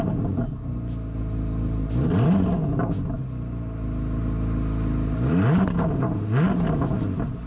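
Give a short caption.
Chevrolet C8 Corvette Z06's flat-plane-crank 5.5-litre V8 running steadily.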